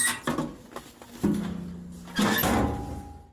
Sound effects > Objects / House appliances
DOORMetl-Samsung Galaxy Smartphone, CU USPO-Mail Slot, Open, Letters in Slot, Close Nicholas Judy TDC
A mail slot opening, letters into slot and closing. Recorded at the United States Post Office.
slot, Phone-recording, letters, foley, mail-slot, mail, close